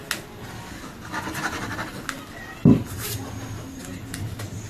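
Paper and craft tools being handled on a work table: light scratching and rustling with a few sharp clicks, and one dull thump on the table a little under three seconds in.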